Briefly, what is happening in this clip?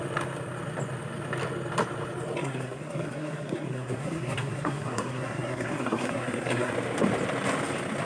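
Diesel engine of a Mitsubishi 'umplung' PS100 dump truck running as the truck reverses closer, growing steadily louder, with a few sharp knocks along the way.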